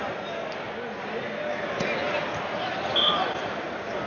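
Crowd chatter from many voices filling a large hall, with a sharp knock about two seconds in.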